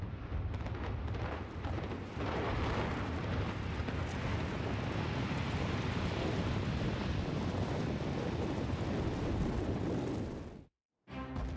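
Explosive demolition charges cracking in quick succession, then the long, heavy rumble of a 31-storey reinforced-concrete tower collapsing in an implosion. The rumble cuts off abruptly about a second before the end.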